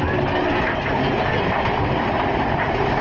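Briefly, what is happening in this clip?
Big Thunder Mountain Railroad mine-train roller coaster running along its track with a continuous rumble and clatter.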